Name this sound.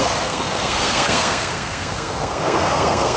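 ocean waves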